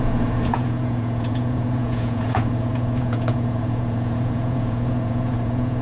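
A few scattered computer mouse clicks, the sharpest about two and a half seconds in, over a steady low hum.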